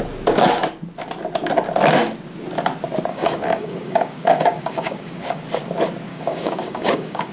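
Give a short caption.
Plastic clicks, knocks and rattles of a Nerf blaster and its parts being handled, in irregular clusters.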